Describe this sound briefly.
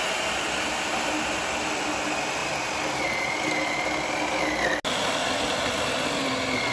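A heavy log is set down onto wooden blocks with a single thump.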